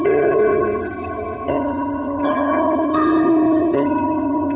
I put my recorder in a grandfather clock and waited the half-hour chime. Sorry, I don't have more sound recordings about hours.
Recorded with Tascam DR-100MKII
Use my files wherever you want and however you want, commercial or not. However, if you want to mention me in your creations, don't hesitate. I will be very happy ! I would also be delighted to hear what you did with my recordings. Thanks !